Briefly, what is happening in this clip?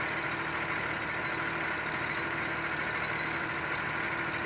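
Tractor engine idling steadily while its compressor pushes air through a hose into a rubber balloon, with a steady hiss of air.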